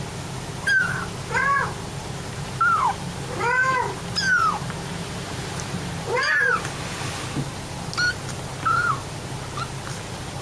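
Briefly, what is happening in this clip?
Young Bengal kittens meowing in short, high calls that rise and fall in pitch, about a dozen at irregular intervals: calling for their absent mother.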